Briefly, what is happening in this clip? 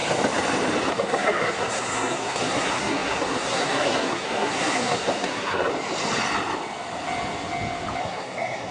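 Two Kintetsu electric trains pass the level crossing one after the other, their wheels clattering over the rail joints.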